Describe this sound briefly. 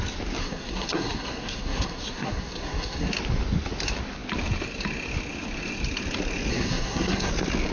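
Mountain bike being ridden on dirt singletrack: tyres rolling over the trail and the bike rattling, with scattered sharp knocks and clicks over a steady low rumble.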